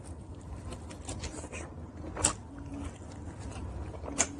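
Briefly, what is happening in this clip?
A person chewing and biting into a chicken wing: many short, sharp crunching and wet mouth clicks at an uneven pace.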